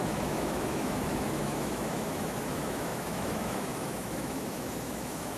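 Steady, even roar of factory machinery noise in a metal fabrication shop.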